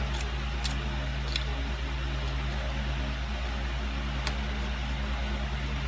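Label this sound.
plastic cutlery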